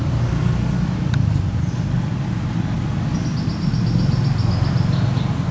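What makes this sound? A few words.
traffic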